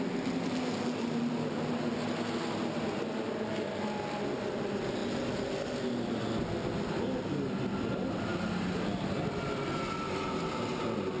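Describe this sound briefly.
Historic racing car engines running at speed as cars pass on the straight one after another. Several engine notes overlap, rising and falling in pitch, loud and without a break.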